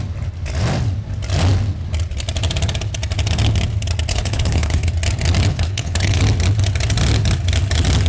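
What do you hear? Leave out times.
Supercharged V8 of a 916-horsepower T-bucket hot rod, running loud with a lumpy, loping idle through open zoomie headers.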